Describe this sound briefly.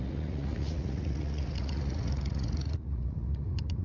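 Car driving along a road, heard from inside: a steady low road and engine rumble.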